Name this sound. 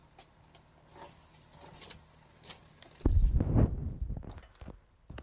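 kitten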